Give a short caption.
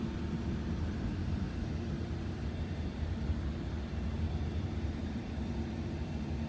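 Cabin noise inside an Airbus A380-800 at takeoff and in the initial climb: the four engines' steady low roar, with a few steady hums running through it.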